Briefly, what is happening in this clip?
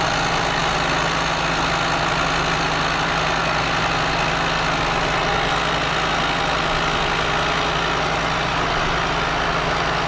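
Kearney & Trecker milling machine taking a steady face-milling pass with a carbide face mill across a cast iron machinist-square casting.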